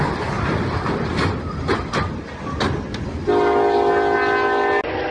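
A freight diesel locomotive hitting and shoving a truck trailer across a level crossing: heavy rumbling with several sharp metal crunches and bangs, then the locomotive's air horn sounding a steady chord a little under three and a half seconds in. After a cut, another train horn chord sounds.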